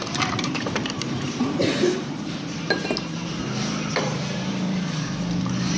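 Dishes and cutlery clinking: a quick run of light clinks in the first second or so, then a few single sharp clinks, the loudest about four seconds in.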